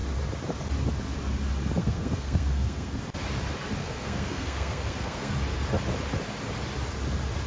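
Wind buffeting the microphone on the deck of a moving passenger ferry, a steady low rumble over the boat's engine and the churning of its wake.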